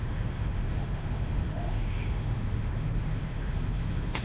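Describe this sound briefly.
Riverside bush ambience.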